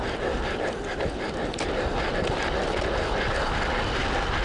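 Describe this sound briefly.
Wind rushing over the microphone and tyres rolling on asphalt as a road bike is ridden at speed, with scattered light clicks and rattles from the bike.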